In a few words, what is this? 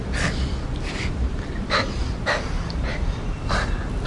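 dog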